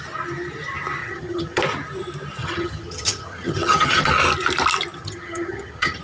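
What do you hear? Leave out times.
Steel ladle clinking and scraping against the sides of a metal cooking pot as a thin prawn curry is stirred, in irregular knocks with short pauses between them.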